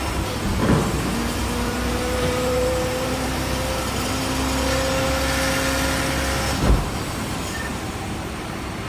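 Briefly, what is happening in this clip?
Peterbilt Heil front-loader garbage truck's engine running steadily amid traffic.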